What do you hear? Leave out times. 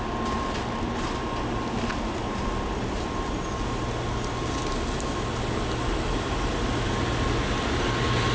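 N700 Series Shinkansen train pulling out of the station.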